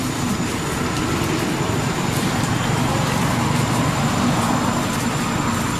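Steady rumble of road traffic, with a thin, steady high tone over it.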